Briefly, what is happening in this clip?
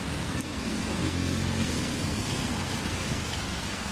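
Steady heavy rain falling on the ground.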